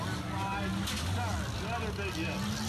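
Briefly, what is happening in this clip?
Engines of several small four-cylinder and V6 demolition derby cars running and revving, rising and falling in pitch.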